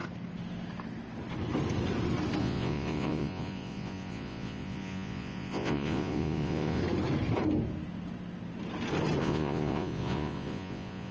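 Steel filing-cabinet drawers sliding open on their metal runners, three times, with one sharp metal clank about two-thirds of the way through that is the loudest sound.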